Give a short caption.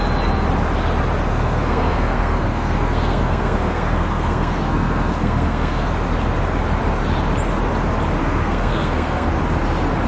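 Steady outdoor background rumble and hiss with a constant low hum, and faint short ticks now and then.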